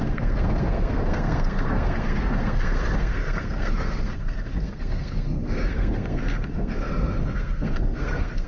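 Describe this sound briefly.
Wind buffeting the microphone while an Upland Vanguard hardtail mountain bike descends a rocky trail at speed, its frame and chain rattling with many sharp knocks over the rocks.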